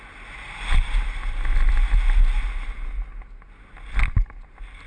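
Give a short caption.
Mountain bike descending a dirt and rock trail, heard from an onboard camera: wind rumbling over the microphone, tyre noise and frequent rattles and clunks of the bike over bumps.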